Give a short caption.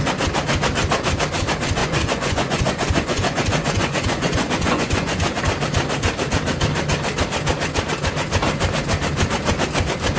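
Chaff cutter (toka) running and chopping green fodder stalks: a rapid, even clatter over a steady hum.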